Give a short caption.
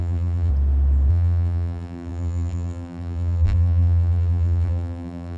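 Low wind rumble buffeting the microphone, swelling and easing in waves, with faint high bird chirps and a few light clicks over it.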